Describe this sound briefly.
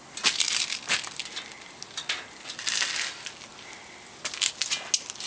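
Irregular bursts of crunching and scuffing, grouped in clusters with quieter gaps between, as shoes scuff and step on the gritty flat-roof surface.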